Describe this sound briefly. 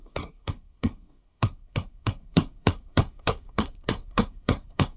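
Hammer tapping lemonwood pegs into the leather heel rand of a shoe on its last. A few spaced taps come first.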